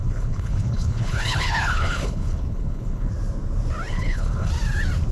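Two drawn-out animal calls, each rising and then falling in pitch, about one and a half seconds in and again near the end, over a steady low rumble.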